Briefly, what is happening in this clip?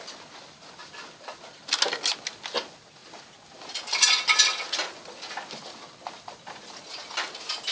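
Rustling and crackling of rabbit fur and straw in a nest box as a hand works through the lining, in scattered bursts.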